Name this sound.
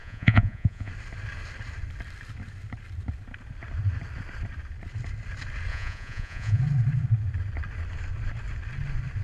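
skiing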